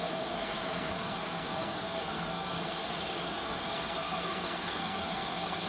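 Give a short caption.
Steady hiss of steam from a steam locomotive standing at a platform, with a few faint steady tones under it.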